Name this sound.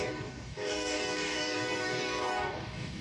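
train horn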